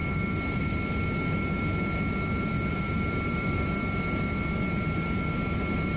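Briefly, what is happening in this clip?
Helicopter cabin noise in flight: the steady, loud rumble of the rotor and turbine engines, with a constant high-pitched whine of two tones running over it.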